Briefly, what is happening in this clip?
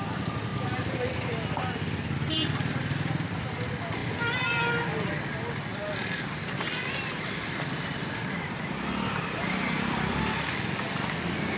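Busy street ambience: steady traffic noise with indistinct voices of passers-by and a few short pitched calls.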